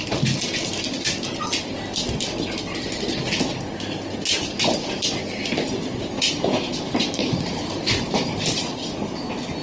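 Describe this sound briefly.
Small dogs playing on a hard floor: occasional short dog vocalisations among many quick clicks and taps.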